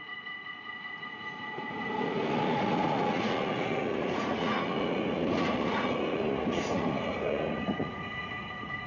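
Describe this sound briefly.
Dutch level-crossing warning bells ringing steadily.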